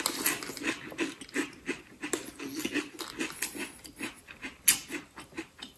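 A person chewing a Lay's potato chip with the mouth closed: faint, irregular crunches that grow sparser toward the end.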